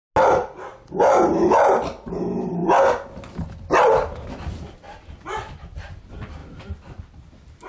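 A dog barking sharply about five times in the first half, with growling in between, then quieter snorts and scuffles. It is fear-barking at a doll it is scared of.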